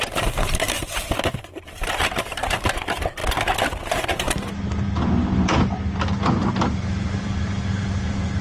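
VCR loading and starting a tape: a rapid clatter of mechanical clicks and crackle, then from about halfway a steady low hum with occasional clicks as playback begins.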